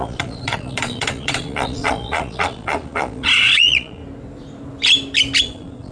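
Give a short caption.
Javan myna chattering: rapid trains of clicks mixed with short whistled notes and harsh squawks.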